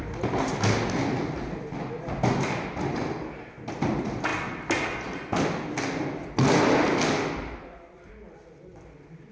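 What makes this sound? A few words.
shield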